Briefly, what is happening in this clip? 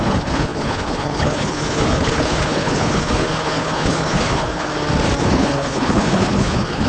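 Electric motor and propeller of an FPV model aircraft whining steadily, recorded by its onboard camera, over heavy wind rush on the microphone.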